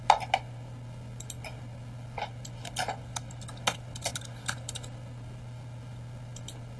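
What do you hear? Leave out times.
Scattered computer keyboard keystrokes and clicks.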